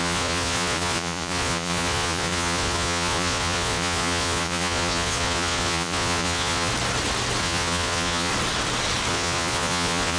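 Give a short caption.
Steady rain falling on a hard surface, with a few distinct drop hits and a low steady hum underneath.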